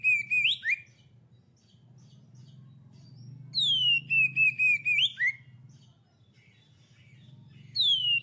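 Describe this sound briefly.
Male oriental magpie-robin (kacer) singing.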